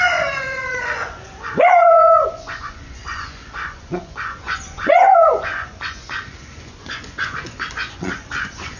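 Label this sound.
dog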